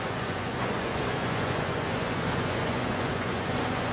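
Concrete mixer truck's diesel engine running steadily: a low, even rumble under a broad wash of noise.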